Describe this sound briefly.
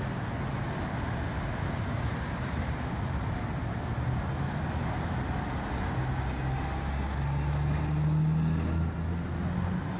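Dense multi-lane interstate traffic passing below, a steady rush of tyres and engines.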